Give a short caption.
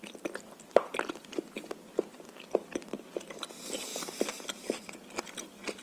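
A person chewing food close to a clip-on microphone: irregular wet mouth clicks and smacks.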